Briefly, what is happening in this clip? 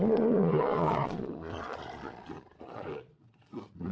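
Lions roaring, one call after another, rising and falling in loudness, with several sudden loud roars breaking in.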